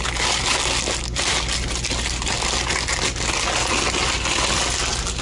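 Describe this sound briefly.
Unboxing a 500-series preamp module: cardboard box flaps and foam being handled and the module's plastic bag crinkling as it is pulled off, with several sharp clicks and knocks along the way. A steady low hum sits underneath.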